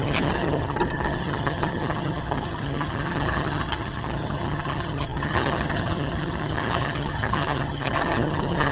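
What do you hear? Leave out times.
Mountain bike ridden fast down a dirt and gravel slalom course: wind buffeting the microphone over the tyres' crunch on dirt. Sharp clicks and rattles from the chain and bike come through all along as it goes over bumps and berms.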